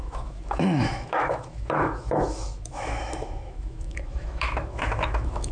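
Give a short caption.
Plastic and metal parts of a photocopier's waste-toner unit being handled during reassembly: scattered clicks and knocks, with a few louder handling noises, over a steady low hum.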